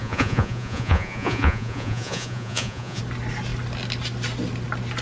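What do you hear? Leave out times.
Metal kitchenware clattering.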